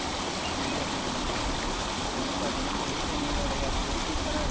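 Shallow rocky stream rushing steadily over boulders in small rapids.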